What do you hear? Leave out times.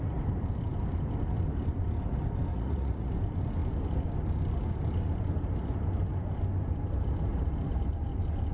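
Airbus A380 rolling along the runway after touchdown, heard inside the cabin: a loud, steady, deep rumble, with a faint whine slowly falling in pitch.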